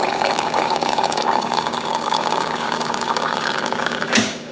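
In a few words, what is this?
liquid pouring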